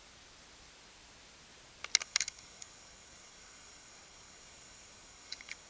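Computer mouse clicks over faint room hiss: a quick cluster of several clicks about one and a half seconds in, and a quick double click near the end.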